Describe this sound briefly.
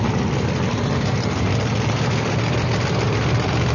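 Monster truck engines running at a loud, steady idle with a deep rumble as the trucks roll slowly past one after another.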